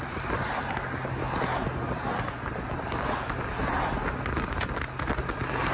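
Car driving: a steady low engine drone under tyre and wind noise, with a few faint clicks partway through.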